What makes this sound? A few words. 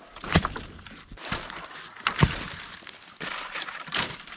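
footsteps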